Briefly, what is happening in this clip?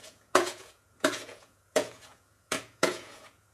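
A spoon scraping and knocking against the inside of a plastic mixing bowl, as stiffly whipped egg whites are spooned out into cake batter.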